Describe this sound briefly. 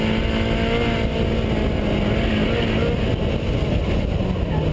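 Nissan 180SX engine driven hard in drift runs, its pitch repeatedly falling and climbing as the throttle is lifted and reapplied, with tyres skidding on the track.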